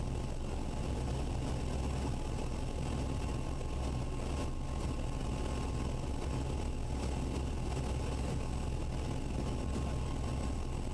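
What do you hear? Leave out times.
Airbus Helicopters EC175's twin turboshaft engines and rotor running steadily on the ground, heard inside the cockpit: a deep, even hum with several fixed high turbine whine tones over a constant rush.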